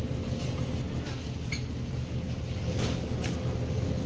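Steady low machine hum of supermarket freezer cases, with a faint constant tone over it. A few light clicks come through, about two seconds in and twice near three seconds.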